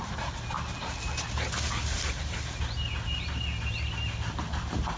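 Dog panting during play, with two light clicks in the first second and faint high chirps in the middle.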